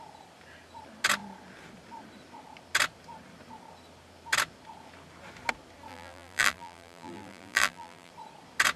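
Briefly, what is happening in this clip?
Camera shutter firing single frames.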